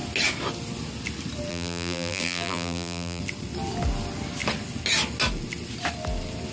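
Metal spatula stirring noodles and shredded chicken in a wok, scraping and knocking against the pan in sharp clicks that come roughly in pairs, over a steady sizzle from the hot wok.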